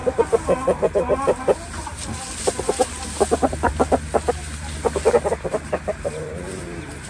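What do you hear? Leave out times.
Shamo gamefowl.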